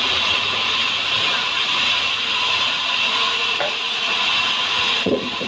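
Sawmill band saw running with a steady high hiss as it saws salam hardwood. A little over four and a half seconds in, the hiss drops and a few short low knocks sound.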